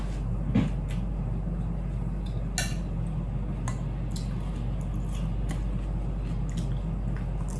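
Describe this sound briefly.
A person eating noodles and lettuce close to the microphone: chewing and biting, with a few sharp clicks of chopsticks and spoon against the bowl, over a steady low hum.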